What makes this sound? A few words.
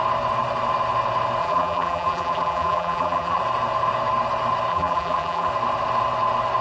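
milling machine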